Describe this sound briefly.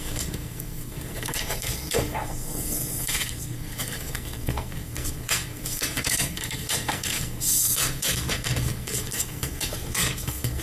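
Plastic display bezel of an Asus Vivobook S15 laptop being pried and peeled off the LCD panel, where a little glue holds it: scattered sharp clicks and snaps of plastic.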